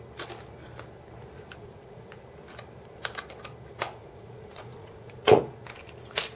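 Scattered small clicks and taps as a plastic handheld camcorder is turned and tightened down on a homemade bolt-and-nut camera mount, with a louder knock about five and a half seconds in.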